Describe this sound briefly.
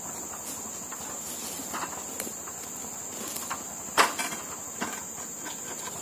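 Steady high-pitched insect drone, with a few sharp knocks and clicks.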